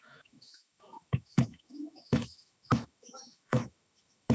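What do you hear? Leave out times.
Single sharp taps of typing on a smartphone's on-screen keyboard, about nine clicks at irregular intervals.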